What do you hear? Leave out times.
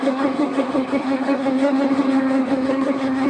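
Metal lathe running at 300 rpm with the carriage on fine power feed, a boring bar turning between centres and cutting the bore of a small engine cylinder. A steady mechanical hum with two held tones under a rough cutting noise.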